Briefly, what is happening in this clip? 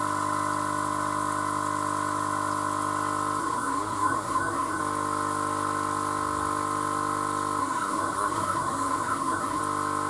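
Steady electric hum of the hydroponic system's small pump, with a light watery hiss.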